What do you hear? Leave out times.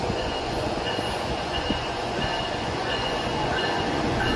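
UP Express diesel multiple-unit train pulling into a station platform.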